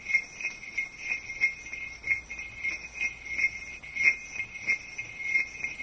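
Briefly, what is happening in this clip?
Pieces of selenite crystal handled, tapped and rubbed together close up, making many small irregular clicks and scrapes. A continuous high-pitched tone runs under them throughout.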